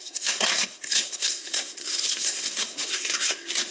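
A deck of tarot cards being shuffled by hand: a run of quick, irregular card clicks and slaps, several a second.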